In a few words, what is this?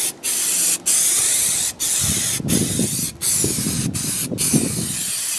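spray can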